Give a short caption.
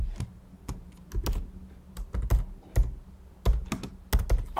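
Typing on a computer keyboard.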